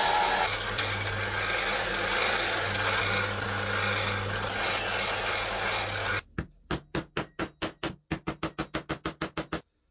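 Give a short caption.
Drill press running and boring into a plywood block.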